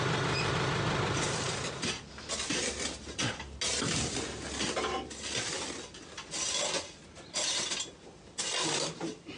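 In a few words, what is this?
clinks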